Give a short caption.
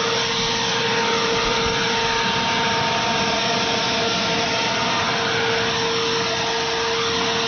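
WORX WG520 12-amp corded electric turbine leaf blower starting up.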